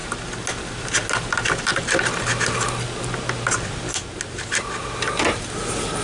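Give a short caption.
Scattered small clicks and taps of a soldering iron tip and wire working against a variable resistor's solder lug as the wire is unsoldered.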